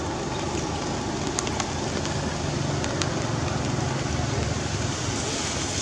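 Steady hiss of falling rain, with a few sharp ticks of drops and a low rumble that swells in the middle.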